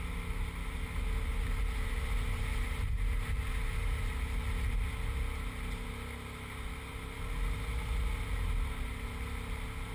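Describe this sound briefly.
A Subaru Impreza 2.5RS's 2.5-litre flat-four engine running at steady, low revs, with a heavy low wind and road rumble on the camera's microphone as the car rolls slowly over mud.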